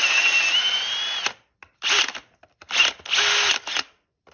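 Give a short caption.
Cordless drill boring a dowel hole in wood through a doweling jig.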